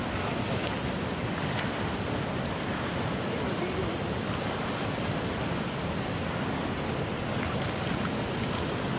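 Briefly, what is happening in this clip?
Steady rush of a river flowing over rocks, with a few faint clicks.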